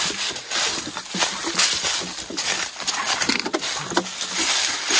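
Footsteps of a hiker walking, with the steady rush of a river behind them.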